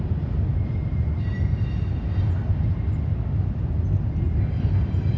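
Double-stack intermodal container cars rolling over a steel girder bridge, making a steady low rumble. Faint high squeals come in about one and a half seconds in and again near the end.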